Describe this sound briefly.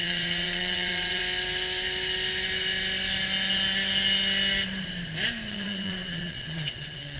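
Spec Racer Ford Gen3 race car heard from its open cockpit, its 1.6-litre Ford four-cylinder engine pulling hard with rising pitch.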